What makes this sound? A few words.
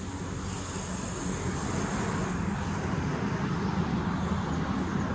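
train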